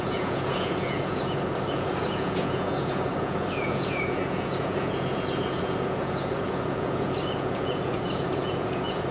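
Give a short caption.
Steady low hum of a standing train's idling diesel engine, with small birds chirping again and again over it.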